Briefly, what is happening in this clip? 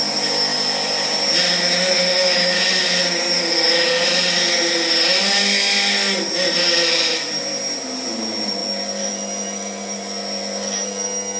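Immersion blender's motor running, powered through a microwave oven transformer, with a steady high whine over its motor sound. Its pitch wavers.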